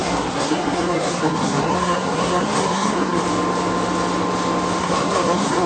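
OD (cylindrical) grinder running, its wheel grinding a shaft turning between centres under flood coolant: a steady hiss over a steady low hum. A thin high whistle joins about one and a half seconds in.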